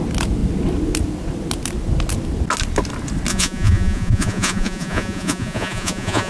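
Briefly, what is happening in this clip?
Wood campfire crackling.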